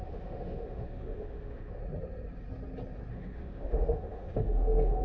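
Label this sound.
footsteps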